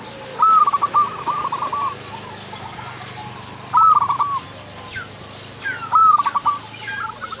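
Zebra dove (perkutut) singing: about four loud phrases, each a high opening coo followed by a quick run of short staccato notes, with a softer run of notes between the last two phrases.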